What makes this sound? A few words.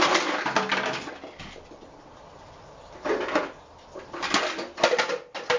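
toys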